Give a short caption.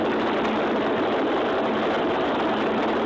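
Radio-controlled model airplane's motor running steadily in flight, mixed with rushing wind, heard loud and close from a phone taped to the underside of the plane.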